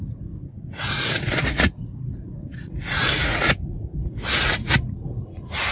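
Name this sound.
scraping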